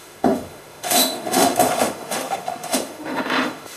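A small plastic tension rod being handled and wedged into a wooden cabinet: a single knock, then about three seconds of quick, uneven rattling and clicking as it is worked into place.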